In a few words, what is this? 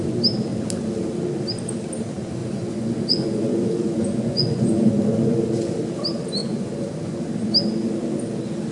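rosefinch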